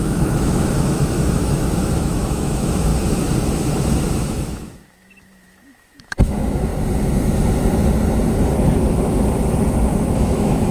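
Hot-air balloon's propane burner firing in two long blasts: the first cuts off about four and a half seconds in, and the second starts with a sharp click about a second and a half later and runs on.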